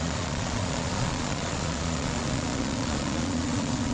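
Concrete mixer truck running: a steady, loud engine noise with a constant low whine.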